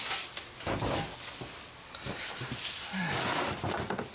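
Metal parts and tools being handled on a workbench: a heavy clunk about a second in, a few light knocks, then scraping and clatter near the end.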